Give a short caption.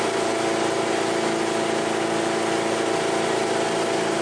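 Tow boat's engine running at a steady cruising speed, a constant drone with no change in pitch, over the rush of water and wind.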